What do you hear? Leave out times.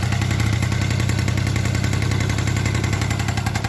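1986 Honda Spree's 50 cc two-stroke single-cylinder engine idling steadily while it warms up after a cold start.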